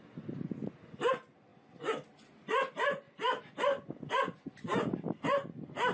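A dog barking repeatedly in short, sharp barks, about two a second and some in quick pairs, starting about a second in.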